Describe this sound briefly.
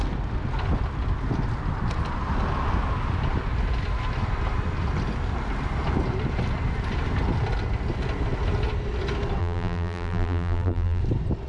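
Steady rushing wind and road noise from riding a bicycle with an action camera, a constant low rumble, with street traffic faintly in the background.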